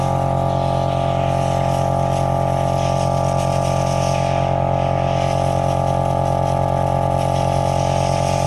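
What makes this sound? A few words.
air compressor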